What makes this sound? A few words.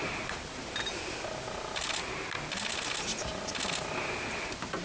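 clicking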